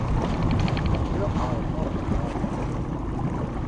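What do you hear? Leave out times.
Wind buffeting the microphone over choppy water slapping against a small boat's hull.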